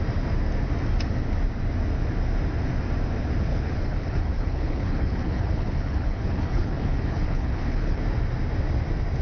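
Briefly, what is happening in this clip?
MAN F2000 truck cruising, heard from inside the cab: a steady, loud low drone of diesel engine and road noise.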